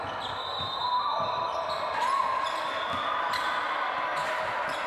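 A basketball being dribbled on an indoor court: irregular thuds of the ball on the floor over the steady, echoing background noise of players and spectators in a large hall.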